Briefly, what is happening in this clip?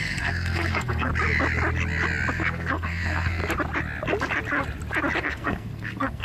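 A flock of mallard ducks quacking and calling close by, many short calls repeated over and over.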